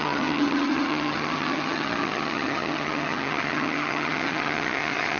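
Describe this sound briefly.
Alstom NS-16 rubber-tyred metro train running, a loud steady rush with whining tones that slowly shift in pitch.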